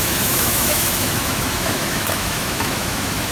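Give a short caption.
Steady outdoor background hiss.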